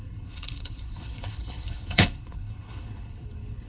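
A single sharp knock about two seconds in, over a low steady hum.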